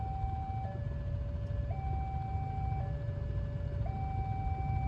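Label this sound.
level crossing alarm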